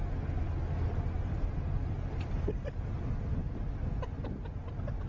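Wind rushing and road rumble inside a moving car with a window open, a heavy low buffeting on the microphone.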